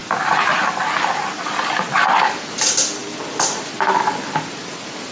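Spoon stirring and scraping in a bowl of jelly mixture in short strokes, with two sharp clicks of the spoon against the bowl in the middle.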